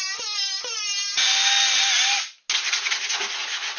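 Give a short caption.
Plastic sheet scraped with a blade, squealing in a run of short pitched strokes that cut off suddenly.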